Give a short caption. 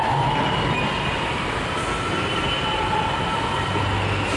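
Electric drive motor of an AGV stacker forklift whining.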